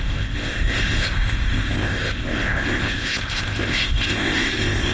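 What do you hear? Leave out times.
Dirt bike engine running and revving up and down on a motocross track, with sharp knocks and rattles from the bike over the bumps.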